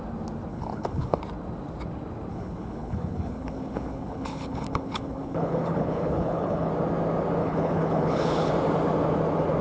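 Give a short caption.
V36 vintage diesel-hydraulic shunting locomotive running and passing with a train of old passenger coaches, its steady engine drone together with the rolling of the wheels.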